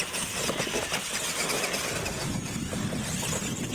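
Radio-controlled monster trucks racing on a concrete lane: their motors running and their tyres rolling on the pavement.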